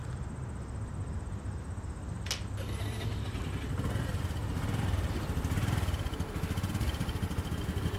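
Motor scooter engine running, with a sharp click about two and a half seconds in; the engine sound swells in the middle and eases off near the end.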